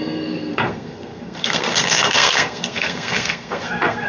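A Lightseer's Tarot deck being shuffled by hand: quiet handling at first, then a dense flurry of shuffling from about one and a half seconds in until shortly before the end.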